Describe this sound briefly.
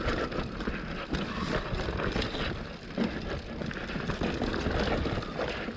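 Mountain bike riding fast down a rough dirt and rock singletrack: tyres crunching over stones and roots, with the bike rattling and knocking over the bumps and wind rumbling on the microphone.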